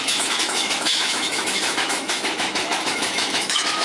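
Steady machine noise in a metal workshop with a fast, even rattle. A thin steady whine comes in near the end.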